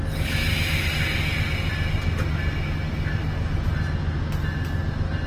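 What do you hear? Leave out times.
VIA Rail passenger train standing at the platform, its diesel locomotive idling with a steady low rumble.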